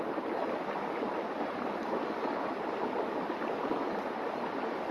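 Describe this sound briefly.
Shallow stream water running over a rock ledge in a small cascade: a steady, even rushing and gurgling.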